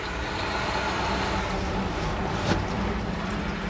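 A loud car going by, a steady rumble and road noise that swells a little in the middle and eases off near the end.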